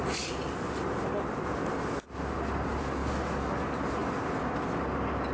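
Steady airliner cabin noise inside the passenger cabin, with a constant low drone under it; it drops out for an instant about two seconds in, where the footage is cut.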